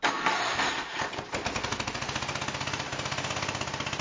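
Tecumseh 9-horsepower snowblower engine being cranked by its plug-in electric starter, catching about one and a half seconds in and then running steadily with a rapid, even firing beat.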